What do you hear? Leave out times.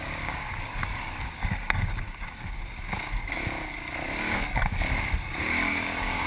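Yamaha WR450F's single-cylinder four-stroke engine revving up and down repeatedly while racing off-road, with frequent sharp knocks over rough ground.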